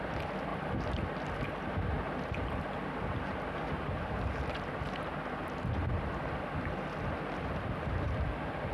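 Steady rushing wind noise on the microphone with irregular low buffets, over a few faint clicks from hand-mixing rice and curry and eating.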